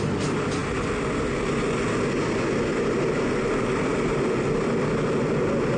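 Steady roar inside a propeller jump plane's cabin with the door open: engine noise and rushing wind through the open jump door.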